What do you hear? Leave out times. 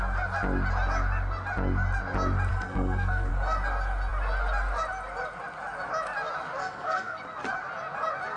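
A large flock of Canada geese honking continuously, many calls overlapping one another.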